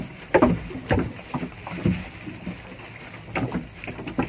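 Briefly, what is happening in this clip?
Water slapping and splashing against the hull of a small fishing boat at sea, in irregular knocks and splashes with no steady rhythm.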